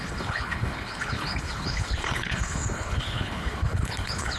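A bird calls repeatedly in runs of quick, high notes that fall in pitch, over a low rumble of wind. About two seconds in comes one brief noisy rasp.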